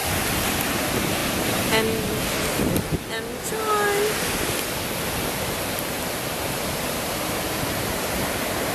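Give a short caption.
Ocean surf breaking and washing up on a sandy beach: a steady rush of noise.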